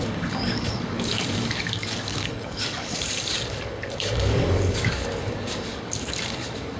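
Water trickling and dripping, with a few small sharp drip sounds scattered through it.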